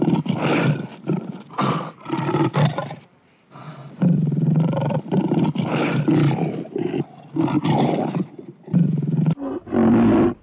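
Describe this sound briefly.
Animal calls in three stretches.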